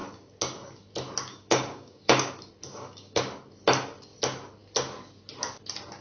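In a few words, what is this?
pizza cutter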